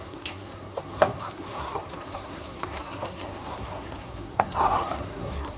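Wooden spoon stirring and scraping a thick flour paste in a frying pan over a low flame, with light knocks of the spoon against the pan now and then, the loudest about four and a half seconds in.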